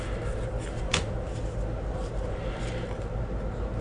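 Trading cards being slid and flipped through by hand, faint, with one sharp tick about a second in, over a steady low hum.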